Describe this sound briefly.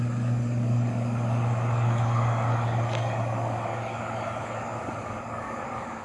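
Steady, loud jet airliner engine roar with a strong low hum.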